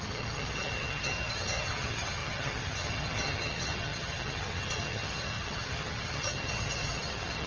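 Bells on grazing livestock clinking faintly and irregularly, with a low wind rumble on the microphone.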